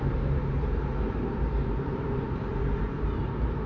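Steady low rumble and hum of city traffic, cutting off abruptly near the end.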